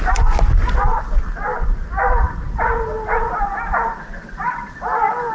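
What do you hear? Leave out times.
A pack of hunting hounds baying and howling out of sight, many voices overlapping in a continuous chorus.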